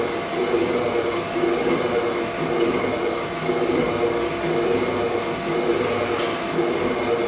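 Kasto PSB 4 power hacksaw running: its electric motor hums steadily while the saw bow reciprocates, the sound swelling and fading in a regular rhythm about every one and a half seconds with each stroke.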